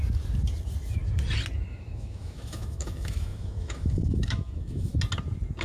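Metal wheel brace working a car's wheel bolt loose, with scattered sharp metallic clicks and taps of the socket on the bolt, and a couple of duller low knocks from the handling.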